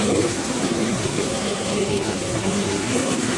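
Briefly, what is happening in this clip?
Shallow stream running over stones: a steady rush of water.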